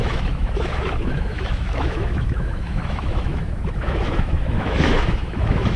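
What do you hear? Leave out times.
Wind buffeting the microphone, with a heavy low rumble and irregular sloshing and splashing of shallow water.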